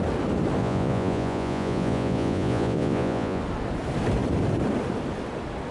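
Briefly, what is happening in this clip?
Steady rush of ocean surf and wind.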